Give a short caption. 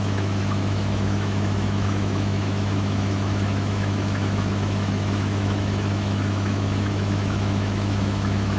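Pump humming steadily at an unchanging pitch, with water trickling.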